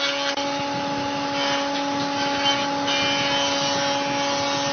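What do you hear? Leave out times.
Electric power tool running with a steady whine while working wood, a rough rasping noise over the motor tone with frequent small knocks.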